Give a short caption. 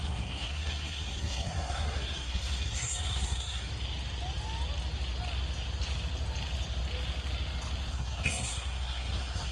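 Outdoor ambience with a steady low rumble and scattered faint, short chirping calls from animals, a few rising in pitch.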